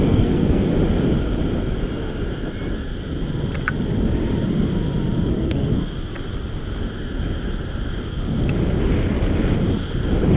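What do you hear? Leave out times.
Airflow of a paraglider in flight buffeting an action camera's microphone.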